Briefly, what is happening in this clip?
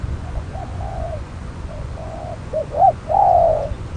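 Spotted doves cooing in a steady run of short, repeated coos.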